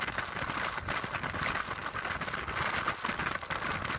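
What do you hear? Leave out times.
Motorcycle engine running steadily at road speed, with wind rushing over the microphone.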